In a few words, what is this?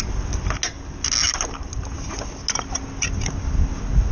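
hammer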